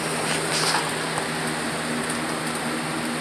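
Box fan running steadily: a constant hum and rush of air. A brief faint rustle about half a second in.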